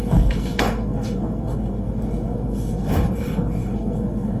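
Soft knocks and rustling from someone searching through kitchen cupboards, with a few light knocks near the start and one about three seconds in, over a steady low room hum.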